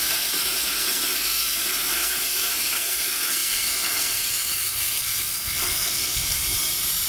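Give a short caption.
Plasma cutter hissing steadily as it cuts through the rusted steel of an old truck.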